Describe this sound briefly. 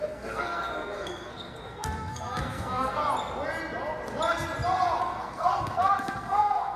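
A basketball being dribbled and bouncing on a hardwood gym floor during play, with sharp bounces scattered throughout. Players and people courtside call and shout over it, their voices echoing in the gym.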